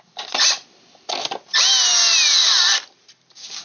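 Cordless screwdriver driving a screw into a motorcycle's plastic side cover: two short bursts, then a longer run of about a second whose high motor whine slowly falls in pitch and wobbles just before it stops.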